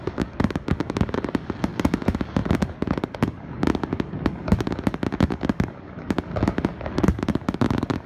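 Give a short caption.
Aerial fireworks display: a dense, continuous barrage of bangs and crackling bursts.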